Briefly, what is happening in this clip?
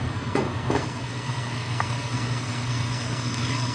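Gas furnace running with its burners lit: a steady hum of the draft inducer motor and burner noise.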